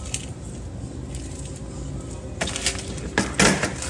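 Sticky marshmallow and chocolate crisped-rice cereal being squeezed and pressed into a ball by hand, giving soft crackles and a few sharp clicks in the second half, the loudest a knock about three and a half seconds in.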